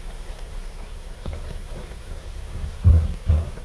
Podge ... the bull mastiff ... sleeping ... snoring ... again ... integral LS 14 mics ... she was seriously distressed ... we thought she might not return from the vets ... she's back with her family and none the worse ... rumble on old girl ... sadly Podge passed away ... 2019/12/28 ... an old and gentle lady ...
Helperthorpe, Malton, UK, 1 July 2019